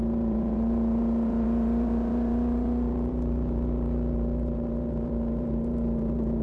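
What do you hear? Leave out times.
Car engine and road noise heard from inside the cabin while driving.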